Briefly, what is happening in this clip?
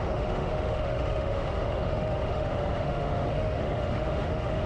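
Harley-Davidson Pan America's Revolution Max 1250 V-twin running at a steady speed while the bike is ridden, with a constant low rumble and no change in revs.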